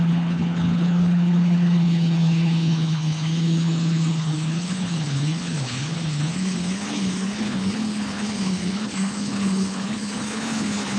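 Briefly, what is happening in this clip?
A Light Limited Super Stock pulling tractor's turbocharged diesel engine runs at full power on a pull.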